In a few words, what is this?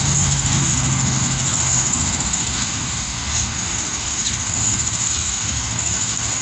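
insects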